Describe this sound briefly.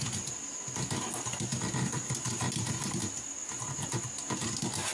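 Typing on a green BOW wireless keyboard with round keycaps: quick runs of key clicks broken by short pauses. The keyboard sits on a laptop mat, which keeps the clicking from being too loud.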